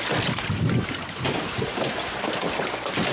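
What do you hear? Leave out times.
Carp being pulled from a net into an aluminium boat: irregular knocks and thuds of fish and gear against the metal hull, over a steady hiss of wind.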